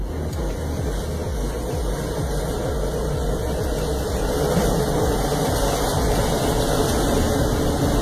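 A mass of matches, some 20,000, catching fire together: a loud rushing hiss of burning that builds over several seconds and peaks as the flare is at its largest.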